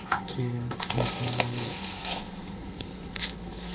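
Clicks and rustling from packing material being handled, with a muffled voice in the background about a second in.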